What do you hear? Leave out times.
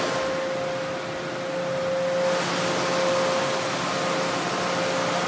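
PDQ car wash dryers blowing: a steady rush of air with a constant mid-pitched whine from the blowers.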